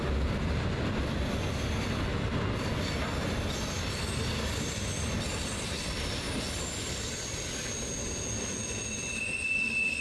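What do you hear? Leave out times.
Freight train cars (tank cars and autoracks) rolling past with a steady rumble of steel wheels on rail.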